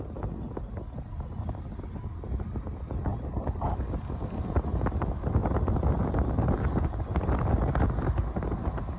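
Wind buffeting the microphone of a phone held in a moving vehicle, over a steady low road and engine rumble.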